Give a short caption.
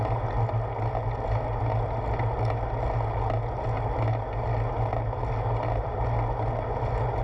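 Steady rumble and rattle of a bicycle rolling over paved road, carried into a handlebar-mounted GoPro Hero 4 as vibration, with small ticks throughout.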